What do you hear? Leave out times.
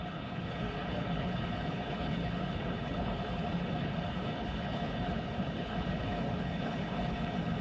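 Monarch 10EE lathe running steadily with its chuck spinning, a constant machine hum and whine with several steady tones. It is a noisy machine, which the owner puts down to a bad bearing somewhere in it.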